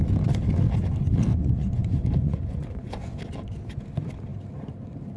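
Hands rubbing and knocking against the phone's microphone while a plastic electrical connector is worked loose, with a few light clicks and scrapes. The rubbing fades out about halfway through.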